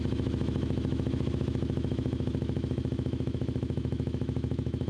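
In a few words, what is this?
motorcycle engine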